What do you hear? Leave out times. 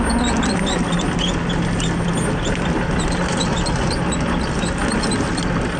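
Traxxas TRX-6 6x6 RC crawler's sensored brushless motor and geared drivetrain whining as it crawls up a rock face.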